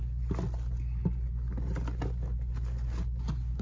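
Handling noise from a small cardboard shoe box and the canvas shoes in it: crinkling packaging with a string of light, irregular taps and clicks.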